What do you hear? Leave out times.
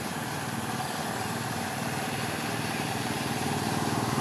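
A motor vehicle passing by off-camera.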